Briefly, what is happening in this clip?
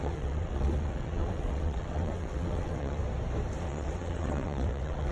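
Sailboat's engine running slowly with a steady low rumble, mixed with wind buffeting the microphone.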